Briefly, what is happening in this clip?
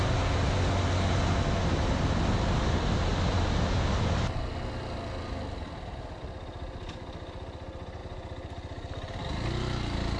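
Yamaha YS125's single-cylinder four-stroke engine running while the motorcycle is ridden. Its note rises and falls with throttle and gear changes.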